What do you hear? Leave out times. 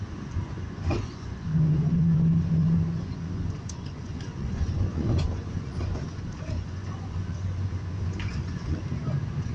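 Road noise of a moving car heard inside the cabin: a steady low drone of engine and tyres, with a low hum that swells and fades.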